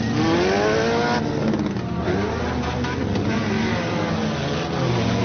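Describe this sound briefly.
Several demolition derby cars' engines revving hard over one another, their pitches rising and falling as the cars speed up and slow down.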